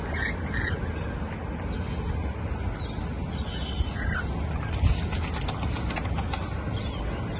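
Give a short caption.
Rainbow lorikeets bathing in a small plastic tub of water: wings splashing.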